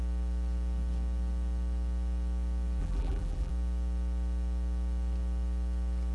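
Steady electrical mains hum in the sound system, a low buzz with many evenly spaced overtones, with a few faint rustles of Bible pages being turned.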